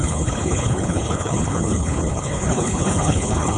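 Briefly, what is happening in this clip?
A drone's electric motors and propellers running steadily in flight, heard close up from a camera mounted on the drone. The sound is a constant high whir over a low hum, with no change in pitch or level.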